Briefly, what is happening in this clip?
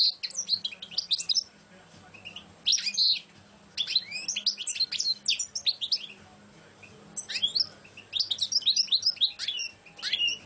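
European goldfinch singing.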